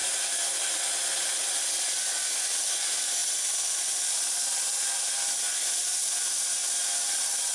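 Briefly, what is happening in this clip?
Bench belt sander running steadily while a steel knife blade is held against the abrasive belt to grind its bevel, a constant high hiss.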